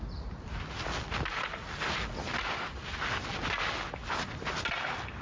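Footsteps and shuffling of a martial artist moving through staff techniques, with four sharper steps about a second apart.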